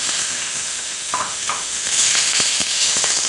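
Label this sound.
frying meat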